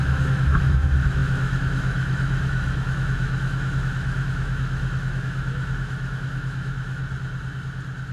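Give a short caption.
Boat engine running steadily under way, with an even low pulse, over a rush of water from the wake. The sound slowly fades out.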